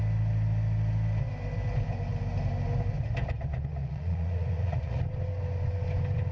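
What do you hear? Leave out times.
Bobcat skid steer's diesel engine running steadily, heard from inside the open cage cab.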